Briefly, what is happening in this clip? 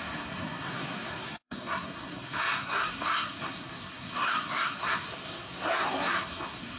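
Birds calling in quick runs of two to four short notes.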